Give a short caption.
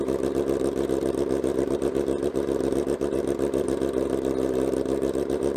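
Racing motorcycle engine running on its stands at a steady idle.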